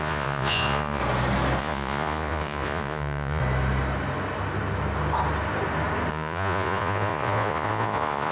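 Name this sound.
steady noise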